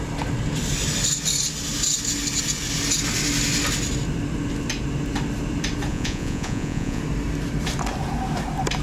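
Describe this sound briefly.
Remote-control John Deere 6920 toy tractor pulling a dump wagon: its small electric drive motor and gearing whirring steadily, with many small clicks.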